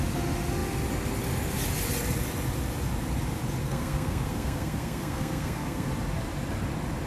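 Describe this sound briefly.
Car driving through city traffic: steady engine and road noise.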